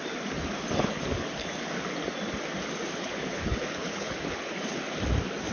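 Shallow, rocky moorland river rushing steadily over stones, with a few brief low thumps of wind on the microphone.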